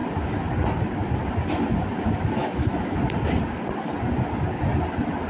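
Low, irregular background rumble with a few faint clicks and three short, high, falling chirps spread a couple of seconds apart.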